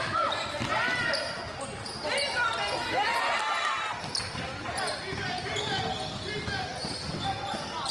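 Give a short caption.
Youth basketball game in a gym: a basketball bouncing on the court floor and players' shoes moving, under indistinct voices of players and spectators calling out, with the hall's echo.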